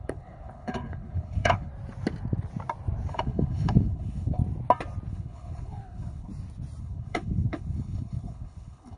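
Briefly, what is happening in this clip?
Gusty wind buffeting the microphone, with scattered clicks and knocks.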